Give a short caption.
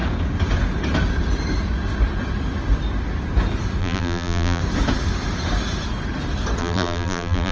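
Freight train of coal hopper cars rolling past at restricted speed: a steady rumble of steel wheels on rail, with clusters of clacks as the wheels cross rail joints and a faint wheel squeal.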